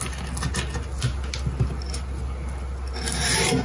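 Chef's knife slicing lengthwise through a dried sausage stick on a wooden cutting board, with a few light clicks of the blade on the board. A louder rub on the board near the end as the split pieces are moved.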